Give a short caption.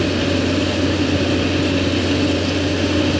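Plasser PBR-400R railway ballast regulator at work on the track, its diesel engine running steadily with a constant hum under a dense mechanical rattle as its plough pushes the ballast stones.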